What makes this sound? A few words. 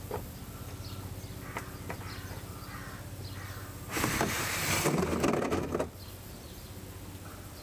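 drain pan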